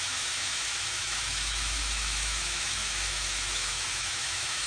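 Chopped onions and tomatoes frying in oil in a kadai, sizzling as a steady hiss.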